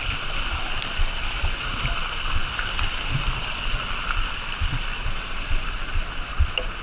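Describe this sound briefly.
Water around a kayak on the river: a steady rushing hiss of moving water with frequent irregular low thumps and knocks.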